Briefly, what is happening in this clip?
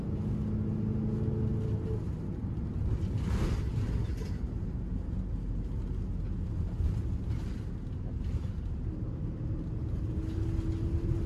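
A Hong Kong minibus driving, heard from inside the cabin: a steady engine and road rumble, with the engine note rising and falling as it speeds up and slows.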